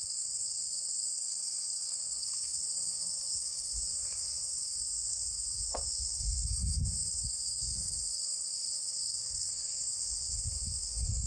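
Steady, dense high-pitched chorus of singing insects in late-summer grass and field edge, with one sharp click about halfway through and a few soft low rumbles.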